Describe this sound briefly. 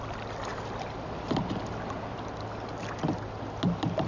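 Double-bladed paddle stroking a sit-on-top plastic kayak through choppy water: irregular splashes as the blades dip in and lift out, over a steady wash of water and wind.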